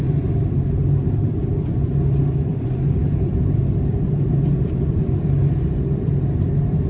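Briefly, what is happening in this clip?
Steady low rumble and drone of an Airbus A330 airliner heard from inside the passenger cabin.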